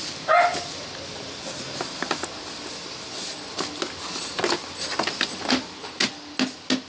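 A hand patting and pressing a rubber floor mat down onto a Honda Click 125 scooter's floorboard to bed it onto contact cement. It makes a run of sharp taps that come faster near the end, after a brief squeak about half a second in.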